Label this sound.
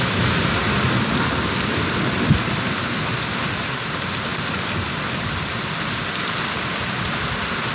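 rain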